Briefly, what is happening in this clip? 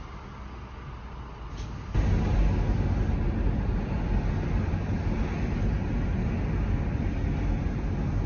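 A car driving, heard from inside the cabin: a steady low rumble of road and engine noise.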